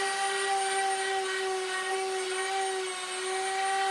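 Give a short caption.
DeWalt random orbital sander running steadily against a painted wooden stair riser, scrubbing off old carpet-runner glue residue; its motor whine holds one pitch.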